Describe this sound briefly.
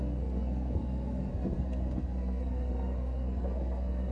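Golf cart on the move: a steady low rumble from the running cart and its rolling, with one brief click.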